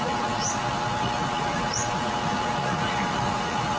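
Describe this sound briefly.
Steady electrical hum.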